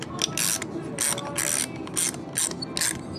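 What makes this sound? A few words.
ratchet wrench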